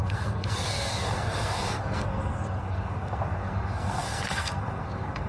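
Cordless drill driving screws into the wooden braces of a fence post: the motor whines up and down in a run of just over a second about half a second in, then a shorter run about four seconds in.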